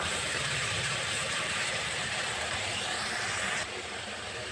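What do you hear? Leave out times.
Small onions and tomatoes sizzling in hot oil in a metal kadai while being stirred with a perforated metal ladle, which scrapes the pan and knocks against it a couple of times.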